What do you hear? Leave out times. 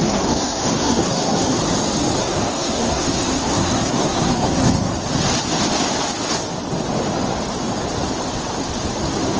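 Sea waves breaking and surging against a rocky shore: a loud, continuous wash of surf and spray that swells and eases as each wave hits the rocks.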